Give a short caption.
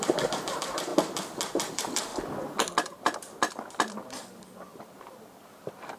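Airsoft gunfire.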